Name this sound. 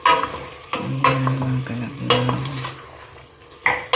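stirring pot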